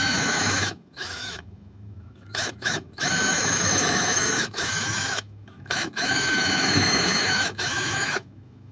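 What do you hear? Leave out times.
Cordless drill boring through the oak handle by way of the holes in the axe's steel tang.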